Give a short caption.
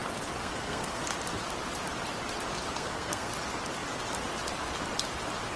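Steady rain-like patter.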